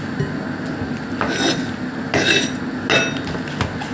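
Kitchen knife slicing through a cabbage head onto a wooden cutting board: three cuts in quick succession, the last and loudest a sharp knock of the blade on the board.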